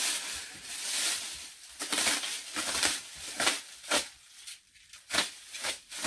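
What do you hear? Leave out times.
Plastic stretch wrap on a pallet crinkling and tearing as it is pulled and torn away by hand, in uneven swells of crackling with sharp rips.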